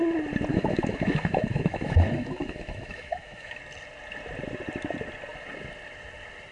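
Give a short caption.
Pool water heard from below the surface: churning and gurgling of a child swimming, over a steady high hum.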